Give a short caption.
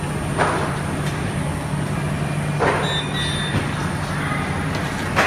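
Tunnel baking oven production line running with a steady machine hum.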